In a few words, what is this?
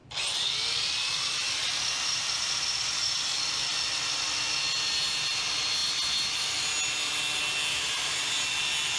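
angle grinder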